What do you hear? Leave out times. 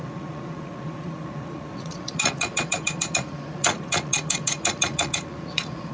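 Metal spoons and a fork clinking against a Pyrex glass measuring cup and a glass mustard jar.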